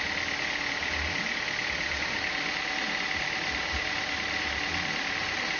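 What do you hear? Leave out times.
Home-built vertical band sawmill running steadily, a continuous machine drone with a steady high whine from the blade drive.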